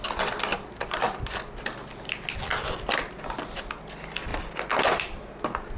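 Clear plastic blister pack of a two-way oil filter wrench being cut and pulled apart by hand, the stiff plastic giving an irregular run of sharp crackles and clicks.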